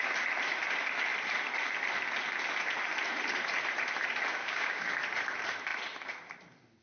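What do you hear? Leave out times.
Audience applauding steadily.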